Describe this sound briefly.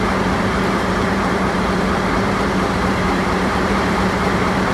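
A DD16 diesel locomotive standing and idling with a steady engine hum.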